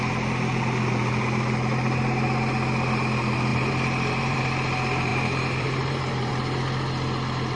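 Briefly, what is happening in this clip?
Deutz-Fahr Agrolux 50 4WD tractor's diesel engine running under load as it pulls a rotary tiller through flooded paddy mud.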